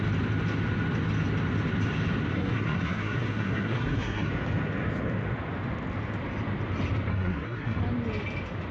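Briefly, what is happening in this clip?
Steady road noise inside a car cabin at highway speed: a low engine and tyre hum under a broad rush of wind and road noise.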